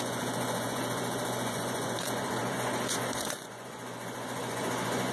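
Muted sharp cracks of a Jennings J-22 .22 pocket pistol firing, held down by the recording, over a steady low hum. The strongest comes about three and a half seconds in, and the background briefly dips after it.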